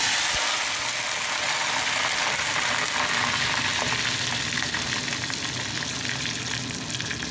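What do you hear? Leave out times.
Raw potato fries going into hot oil in a small enamel saucepan.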